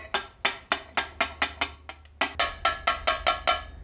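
A brass laboratory sieve being tapped to knock fern spore out into a glass funnel: a run of light, ringing metallic taps, then after a short pause a faster run of taps.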